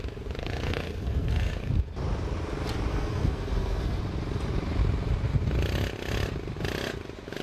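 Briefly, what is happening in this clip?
A GIO GT2502s 250cc dune buggy's engine running and revving as it drives over grass and pavement, with heavy wind rumble and knocks on the microphone.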